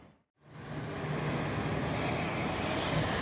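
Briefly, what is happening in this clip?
Diesel engines of large intercity coach buses running as they pull away, mixed with road traffic.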